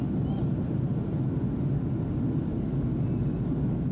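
Steady cabin noise of an Airbus A330-200 in flight, heard from inside the cabin: a low, even roar of the jet engines and rushing air with no change.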